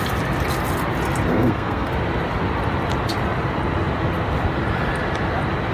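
Steady outdoor background noise, a low rumble with hiss, with a few faint clicks and one sharp click near the end.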